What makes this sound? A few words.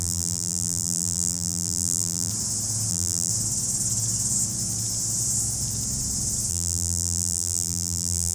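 cicada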